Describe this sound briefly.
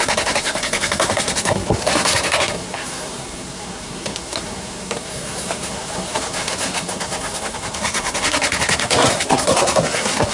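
Fingertips rubbing shoe cream into the leather toe of a black cap-toe oxford: faint, soft rubbing in repeated short strokes.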